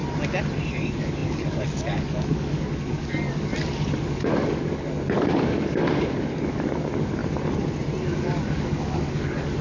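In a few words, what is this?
fireworks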